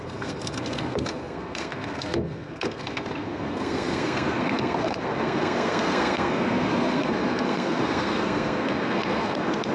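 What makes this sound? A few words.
rain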